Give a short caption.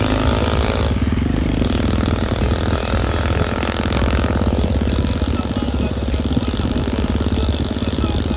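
Motorcycle engine running close to a moving car, with road and wind noise through the open car window.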